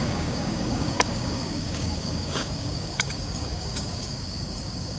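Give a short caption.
Steady high-pitched drone of insects, with a few short sharp clicks scattered through it.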